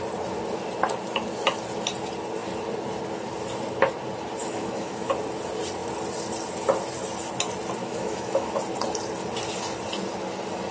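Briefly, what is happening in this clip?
Wooden spoon stirring sliced ham and mushrooms in butter in a stainless steel pan, knocking and scraping against the pan at irregular intervals over a steady hum.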